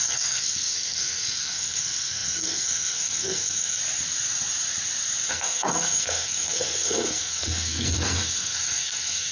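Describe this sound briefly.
Food sizzling in hot oil in a pan, fried until the oil separates.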